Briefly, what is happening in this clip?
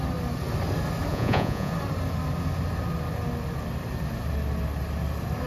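Komatsu PC150-5 excavator's diesel engine running steadily under working load, with a faint wavering whine above the engine drone.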